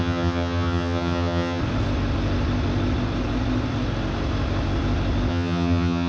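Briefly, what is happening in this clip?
Suzuki GSF600 Bandit's inline-four engine idling steadily at a low idle. The owner suspects a vacuum leak at one of the carburetor intake boots and takes the idle mixture screws to be set too rich.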